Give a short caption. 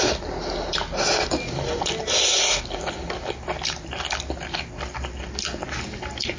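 Instant ramen noodles slurped and chewed.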